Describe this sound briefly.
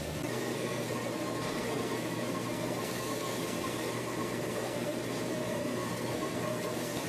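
Toilet paper maxi roll production machinery running steadily.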